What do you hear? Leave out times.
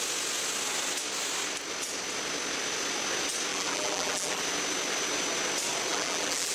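NAVONA shopping-bag square-bottom folding and gluing machine running with a steady mechanical noise.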